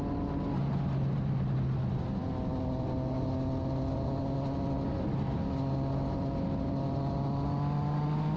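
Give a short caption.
Yamaha XSR900 three-cylinder engine through an Arrow aftermarket exhaust, recorded right at the silencer while riding.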